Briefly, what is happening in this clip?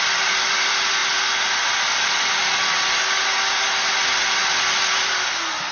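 Bosch corded electric drill running at a steady speed while a kitchen knife blade is held against its spinning chuck to sharpen the edge: a loud steady motor whine with a grinding metal hiss.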